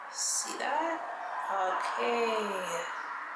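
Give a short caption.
A woman's breath.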